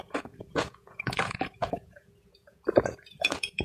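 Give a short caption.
Close-miked chewing and crunching while eating spicy chicken necks by hand: a dense, irregular run of crackly mouth clicks and crunches.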